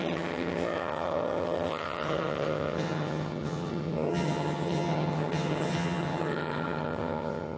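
Volleyball players' voices calling out, echoing in a sports hall, with repeated thuds on the court floor.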